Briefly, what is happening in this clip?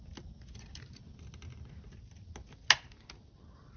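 Small metal repair tools and phone parts handled on a wooden table: light clicking and clatter, with two short rattling scrapes and two sharp clicks as a precision screwdriver and tweezers are set down and parts are lifted out.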